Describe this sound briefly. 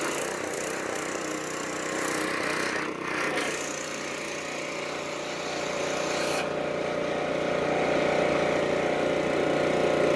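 Gas engine of a Craftsman pressure washer running steadily while its high-pressure water jet hisses against the plow's metal frame and springs.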